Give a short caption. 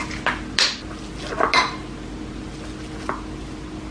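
Wooden spoon scraping and knocking against bowls as food is mixed.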